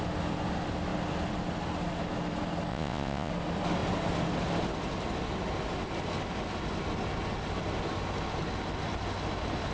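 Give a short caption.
Cab noise of a 1960 Austin LD light truck on the move: the engine running steadily under way, mixed with road and wind noise.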